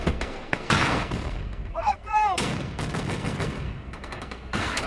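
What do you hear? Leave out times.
Gunfire in a street firefight: rapid shots from rifles and machine guns.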